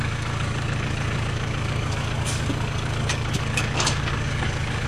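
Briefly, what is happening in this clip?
Fendt 308 LSA tractor's diesel engine idling steadily, heard from inside the cab.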